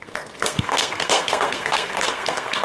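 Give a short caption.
Children blowing out a birthday candle, a short breathy puff.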